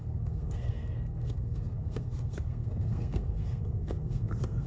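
Hand primer pump on the Mercedes 240D's OM616 diesel injection pump being pumped by hand: soft, irregular clicks and rustling as the plunger is worked to draw diesel through the new fuel filter and push out the air.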